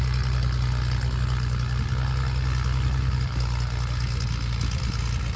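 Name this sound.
engine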